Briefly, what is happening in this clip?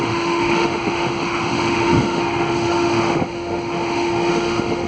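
Pontoon boat's outboard motor running under way over a rushing noise.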